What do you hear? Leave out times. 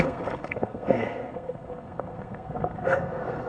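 Handling noise from a body-worn camera: a rain jacket rustling.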